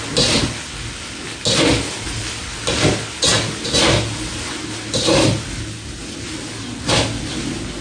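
Spatula scraping and tossing fried rice in a wok on a low gas flame, in about seven short strokes at uneven intervals.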